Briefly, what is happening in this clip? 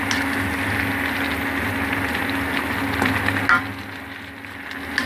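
Food sizzling in a hot pan while being stir-fried, with frequent sharp clicks and scrapes of a utensil against the pan over a steady low hum.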